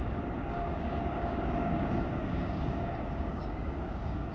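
Boeing 777-300ER's twin GE90-115B turbofan engines at takeoff thrust during the takeoff roll: a steady, loud rumble with a faint held tone running through it.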